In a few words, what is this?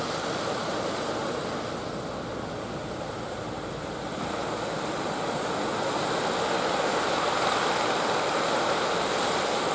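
boat engine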